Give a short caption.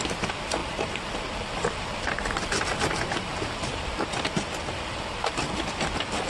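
Small wooden jigsaw puzzle pieces clicking and tapping as they are picked up, shuffled and set down on the puzzle board: a quick, irregular patter of light clicks over a low hiss.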